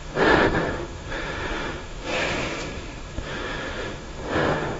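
A person breathing heavily, with a breath about every one to two seconds, while walking a steep ridge trail.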